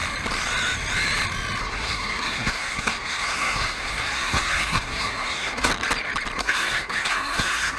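An electric RC buggy's motor and gearing whine, the pitch rising and falling over and over as it speeds up and slows through the track, heard from a camera mounted on the car over its running noise. A cluster of sharp knocks comes about five and a half seconds in.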